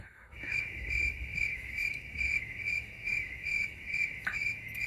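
Cricket chirping, an even run of about three short, high chirps a second.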